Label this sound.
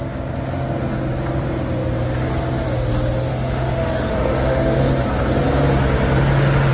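bus engine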